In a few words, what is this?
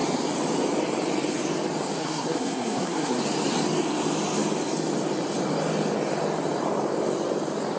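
helicopter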